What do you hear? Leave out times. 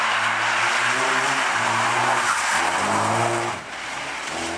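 A Lada saloon's four-cylinder petrol engine, revving hard and falling back over and over as the car accelerates out of one tight turn and lifts for the next, with short lulls where the throttle is closed.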